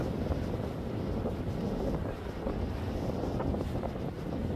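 Motor yacht cruising past, its engines running and its hull wash splashing, with wind buffeting the microphone.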